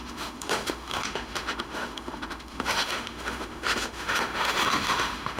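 Crinkling and rustling with scattered sharp clicks, from phone-case packaging and the case being handled.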